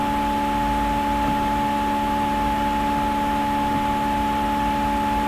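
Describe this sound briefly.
Steady hum and hiss from the recording's background: several constant tones over an even noise, unchanging throughout.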